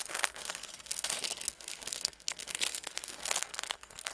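A snack bag of stiff, fabric-like woven material crinkling and crackling irregularly as hands work to get it open; the bag is hard to open.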